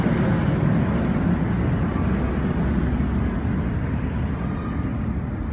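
Steady low rumble of wind and distant city noise on a high-rise balcony, fading slowly over the last few seconds.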